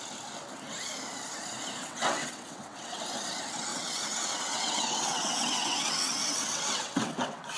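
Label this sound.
RC car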